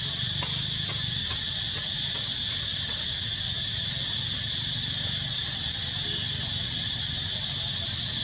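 Steady, high-pitched buzzing chorus of insects, with a low rumble underneath.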